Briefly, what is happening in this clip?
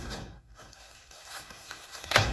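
Foam packing sheets and plastic wrap being handled: uneven rustling and scraping.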